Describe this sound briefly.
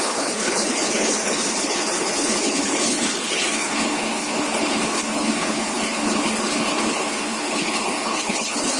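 Electric pressure washer running, its pump humming steadily while the jet hisses through the aluminium fins of a tractor radiator being cleaned.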